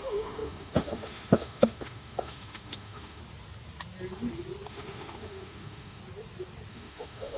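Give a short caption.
Steady, high-pitched insect drone throughout.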